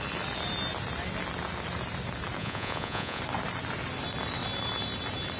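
Steady rain falling on a wet road, an even hiss with no break.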